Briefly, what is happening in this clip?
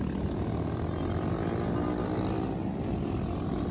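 Mini bike engines running under throttle.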